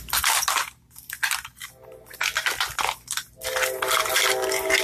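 Plastic wrapper of a Mini Brands toy capsule crinkling and crackling in bursts as it is peeled off the plastic ball by hand.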